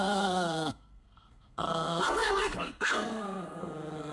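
A Chihuahua growling in three long, drawn-out growls. The second wavers up and down, and the last slowly sinks in pitch.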